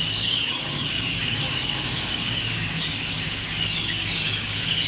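A huge flock of blackbirds chattering all at once: a dense, continuous mass of high, overlapping chirps and squeaks.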